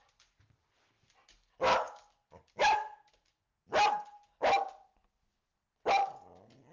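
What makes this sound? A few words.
dog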